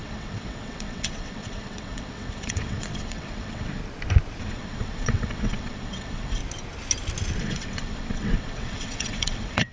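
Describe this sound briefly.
Climbing hardware clinking and jangling: carabiners and trad protection knocking together on a harness rack as gear is cleaned from a crack, with scattered small metallic clicks and a few dull bumps.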